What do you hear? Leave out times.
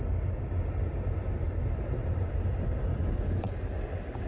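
Car engine idling, a steady low rumble heard from inside the cabin.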